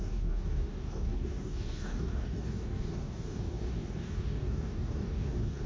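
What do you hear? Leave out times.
Steady low rumble of city street traffic, swelling and easing a little, with faint scattered street noise above it.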